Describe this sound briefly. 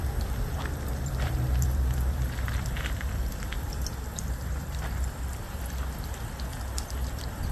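Water trickling and splashing down a Patina Flower Cup rain chain, pouring from cup to cup, with many small drips and splashes. A steady low rumble runs underneath.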